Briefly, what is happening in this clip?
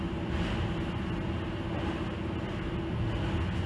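Ibara Railway diesel railcar running along the line, heard from inside at the front: a steady drone of engine and wheels on rail.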